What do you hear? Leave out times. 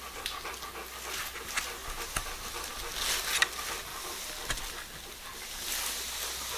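A dog panting softly, with a few light clicks.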